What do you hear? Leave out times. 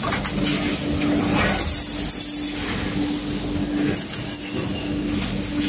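Aluminium solar-frame production machinery running: a steady motor hum.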